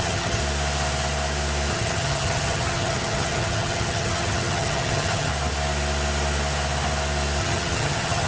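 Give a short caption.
Tormach PCNC 1100 CNC mill running steadily, its spindle giving a constant whine over a low hum, while a small tool mills a 4140 steel muzzle brake held in the 4th-axis chuck.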